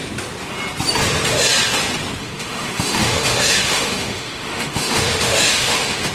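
Vertical form-fill-seal packing machine for gusset bags of snacks running, its noise rising to a surge about every two seconds as each bag is sealed, cut and dropped onto the output conveyor.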